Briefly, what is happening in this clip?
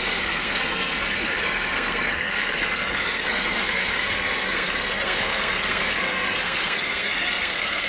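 Band sawmill running steadily, its blade sawing lengthwise through a large mahogany log, with a steady high whine over the cutting noise.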